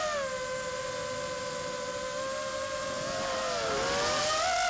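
Small FPV drone's electric motors and propellers whining at a steady high pitch. The pitch splits and dips about three and a half seconds in, then rises again with the throttle, with a rush of air near the end.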